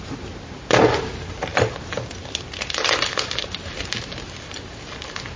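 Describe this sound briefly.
Soft reformed gym chalk squeezed and crushed between bare hands: irregular crunches and crumbles with a few sharper cracks.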